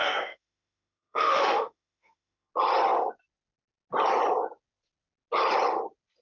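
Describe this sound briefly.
A man's forceful exhalations, one with each rep of bent-over dumbbell rows.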